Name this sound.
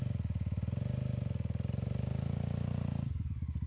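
motorcycle engine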